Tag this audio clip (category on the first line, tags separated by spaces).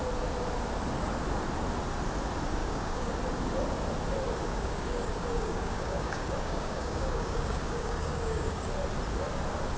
Soundscapes > Nature
alice-holt-forest artistic-intervention data-to-sound Dendrophone modified-soundscape natural-soundscape nature raspberry-pi sound-installation soundscape weather-data